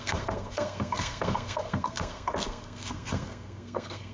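Chef's knives slicing rolled-up basil leaves into a chiffonade on wooden cutting boards: quick, even knocks of the blade on the board, about four or five a second, stopping near the end.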